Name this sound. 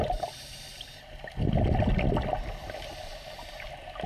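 scuba bubbles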